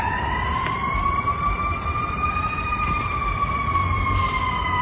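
Emergency vehicle siren wailing: its pitch climbs over the first second, holds, then slowly falls near the end, over a steady low rumble.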